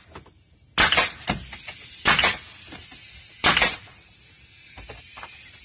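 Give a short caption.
Pneumatic nail gun firing about a dozen single shots, each a sharp crack with a quick puff of exhaust air, driving nails through PVC brick molding into the door jamb.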